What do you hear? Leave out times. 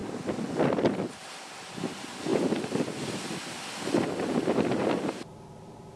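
Plastic snow shovel scraping and pushing heavy wet snow across a concrete driveway, in three bouts of strokes.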